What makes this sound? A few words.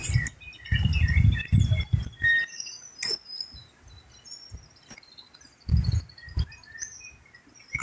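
wind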